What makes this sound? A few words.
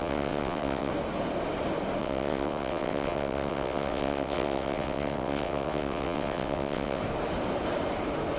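subway train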